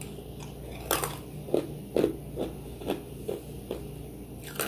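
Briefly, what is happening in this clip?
A person chewing and biting food.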